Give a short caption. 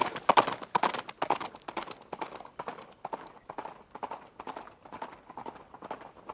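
Horse hooves clip-clopping on a hard surface in a quick, dense rhythm that swells and eases several times.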